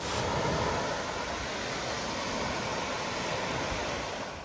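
Steady rush of surf washing onto a sandy beach, mixed with wind, fading out near the end.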